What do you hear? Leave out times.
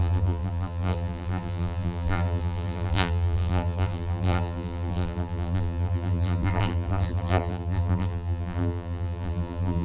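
Dodge M37 truck's flathead straight-six engine running as the truck drives slowly along a rough trail, with scattered sharp knocks and rattles from the bouncing body and wrecker gear.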